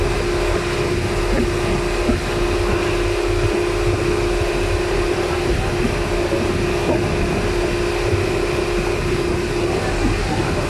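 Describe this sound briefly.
Inboard engine of a motorised outrigger boat running steadily while under way, a constant drone with a strong steady hum and low rumble.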